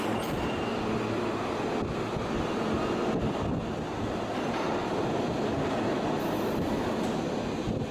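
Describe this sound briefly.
R160 subway train pulling out of the station, its wheels running and clattering over the rails.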